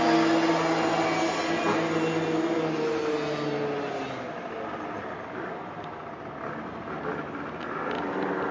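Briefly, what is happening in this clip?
Helicopter flying over.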